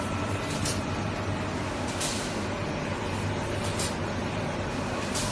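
Egg tray production line machinery running with a steady low hum. Short hisses of air break in about every one and a half seconds.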